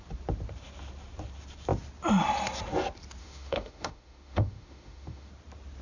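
A thin tool prying and scraping at the edge of a car's plastic dome-light lens and trim. It makes several sharp plastic clicks and a short scraping rasp about two seconds in. The old lens plastic has gone rigid and is stuck in its housing.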